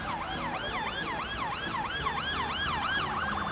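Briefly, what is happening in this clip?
Emergency-vehicle siren in city traffic.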